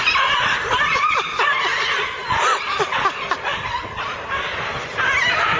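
People laughing, several short bursts that overlap throughout.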